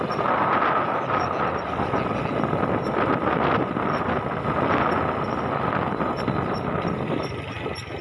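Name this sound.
motorcycle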